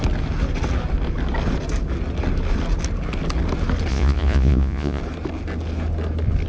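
Footsteps of someone walking, heard as irregular short clicks over a steady low rumble.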